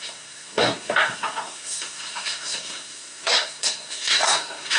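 Props being put down and picked up out of sight: a series of short knocks and clatters, about eight in all, the loudest about a second in and about three and a half seconds in.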